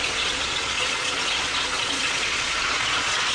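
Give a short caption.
Tuna steaks frying in oil in a nonstick pan over low heat.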